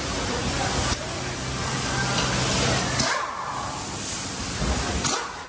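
Steady rushing hiss, like compressed air from a workshop air line, with a low hum beneath; it dips briefly about three seconds in.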